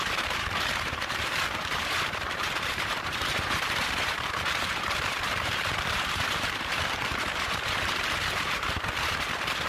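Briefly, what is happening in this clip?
Wind rushing over the microphone of a motorcycle at highway speed: a steady loud hiss with constant crackling and low rumbling buffeting that masks the engine.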